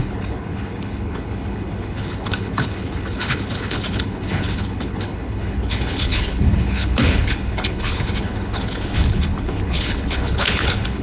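Small metal watchmaker's tools being handled and set into the moulded tray of a Bergeon 7813 kit's plastic case: light clicks and rustles, with one sharp click about seven seconds in.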